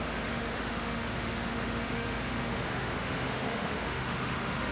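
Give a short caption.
Diesel engines of heavy construction machinery, a long reach excavator and dump trucks, running with a steady drone.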